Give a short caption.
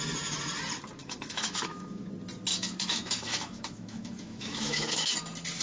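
Lengths of thin metal angle profile clinking and clattering against each other as they are handled and laid together.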